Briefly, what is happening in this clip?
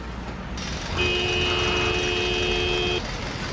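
Street traffic noise.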